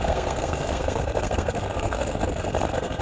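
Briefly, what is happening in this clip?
Ride on an electric scooter.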